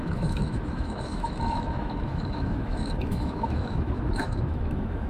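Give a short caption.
Wind buffeting the microphone of a bicycle-mounted action camera, with tyre and road noise.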